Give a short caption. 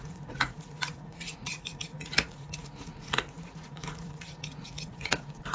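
A metal spoon clinking and scraping against a ceramic bowl in a quick run of light clicks as chopped boiled egg is mashed and mixed with mayonnaise. Later come a few soft rustles and one sharp click.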